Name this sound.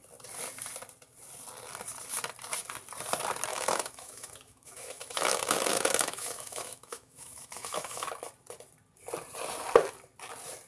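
cornstarch chunks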